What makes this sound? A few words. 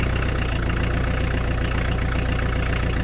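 tractor engine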